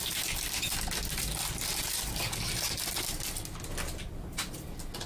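Wrapper of a trading-card pack crinkling and crackling as it is opened in the hands. The crackling dies down after about three or four seconds into faint clicks of the cards being handled.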